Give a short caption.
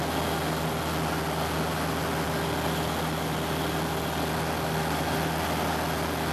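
An Aviat Husky's four-cylinder Lycoming engine and propeller droning steadily in cruise flight, heard inside the cockpit.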